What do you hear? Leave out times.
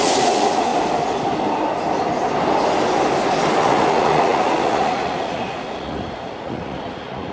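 Seoul Metro Line 2 electric trains running across a railway bridge.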